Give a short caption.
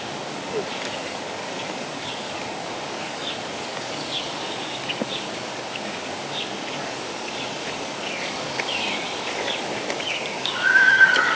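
Quarter Horse hooves on arena sand at a walk and jog, with soft scattered hoofbeats. Birds chirp throughout.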